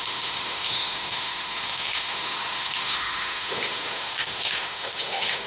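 Water from a garden hose spraying onto solar panels under pump pressure: a steady hiss with a patter of drops splashing on the panel surface.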